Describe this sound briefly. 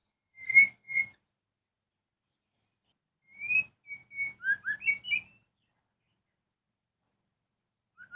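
White-rumped shama (murai batu) singing.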